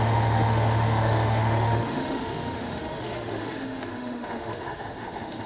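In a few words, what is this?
engine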